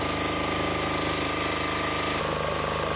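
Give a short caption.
An engine running loud and steady with a rapid, even pulse at a water-well site.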